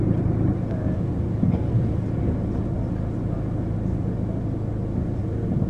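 Iveco Daily 35S12's 2.3 HPI four-cylinder turbodiesel idling steadily, heard from inside the cab while the van sits in stationary traffic.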